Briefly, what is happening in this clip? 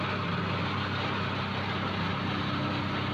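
Steady low mechanical drone, like an engine or blower running, with no change in pitch.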